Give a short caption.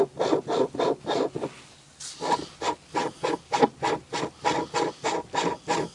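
Perrin 1 lb weighted shift knob being twisted by hand onto the WRX's threaded shifter shaft.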